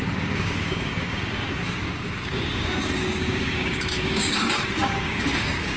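Steady low rumble of road traffic, with a couple of short sharp taps a little past four seconds in and near the end.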